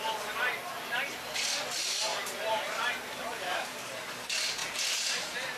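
Background voices of people talking nearby, with two short bursts of hissing, one about one and a half seconds in and one near the end.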